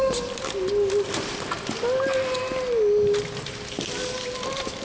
saint Jijli church, Husova street
singing in the church
Prague 1-Old Town, Czech Republic, 4 November 2011, 16:45